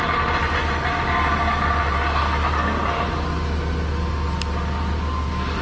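Dump truck's diesel engine running steadily, deep and even, with a faint steady whine above it.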